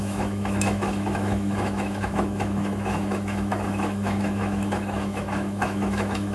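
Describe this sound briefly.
Midea front-loading washing machine tumbling a wet wash load: a steady motor hum with the clothes churning in the drum.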